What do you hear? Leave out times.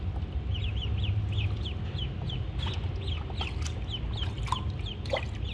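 Ducklings peeping: quick runs of short, high cheeps, with a steady low rumble underneath.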